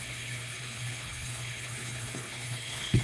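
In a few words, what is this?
faucet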